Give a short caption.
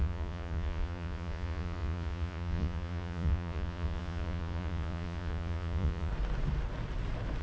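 A car driving on a wet expressway in steady rain: a constant hiss of rain and tyre spray over a deep, even road rumble.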